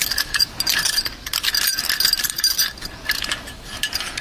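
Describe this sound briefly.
Light metallic clicks and clinks of a Primus 2243 compact gas stove burner being handled, its folding pot-support arms swung out and snapped into place.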